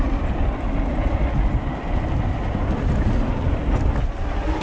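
Wind rushing over the microphone and the fat tyres rumbling on the path, from an electric bike riding at about 15 mph, with a few light clicks near the end.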